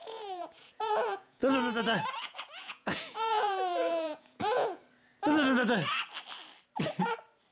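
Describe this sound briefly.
Baby laughing hard in a string of peals with short breaths between, many of the peals sliding down in pitch.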